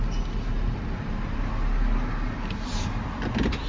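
Car engine and road noise heard from inside the cabin, a steady low rumble as the car rolls slowly forward.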